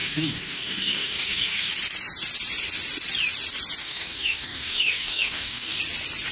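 Steady high sizzle of fish frying in hot oil, with short falling bird chirps every second or so over it.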